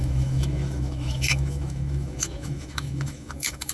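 Plastic back cover of a Samsung Galaxy A30 being pried off its frame with a plastic opening card: a few sharp clicks as the cover's clips snap loose, the loudest about one and a half seconds in and another near the end, over a low steady hum.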